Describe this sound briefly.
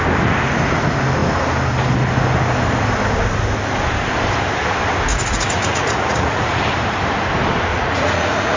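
Steady rush of road traffic, a continuous noise with no breaks.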